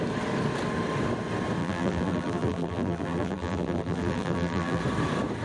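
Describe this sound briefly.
Motorcycle engine running steadily while riding, with a faint whine that drifts slightly in pitch and wind noise on the microphone.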